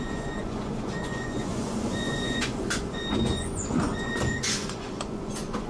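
Tram door warning beeper sounding a high beep about once a second, five times, over the carriage's steady rumble. Several sharp clunks come about halfway through, as of the sliding doors shutting.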